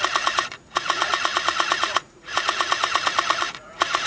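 Airsoft M60 support gun firing on full auto in short bursts of about a dozen shots a second, with brief pauses between bursts.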